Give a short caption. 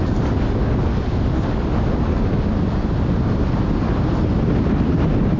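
Car driving with steady wind rumble on the microphone over its road noise.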